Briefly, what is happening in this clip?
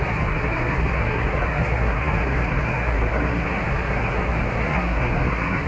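Steady rushing noise with a faint low hum underneath, unchanging throughout.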